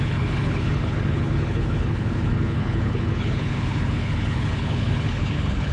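Harvard trainer's Pratt & Whitney R-1340 Wasp nine-cylinder radial engine and propeller running steadily, heard from inside the cockpit as the aircraft rolls along the runway.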